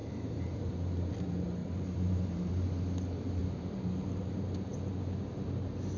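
Car driving steadily, heard from inside the cabin: a low, even drone of engine and road noise.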